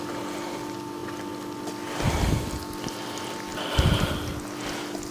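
Onions and carrots sizzling steadily in a wide frying pan over a charcoal grill, with two dull thuds partway through.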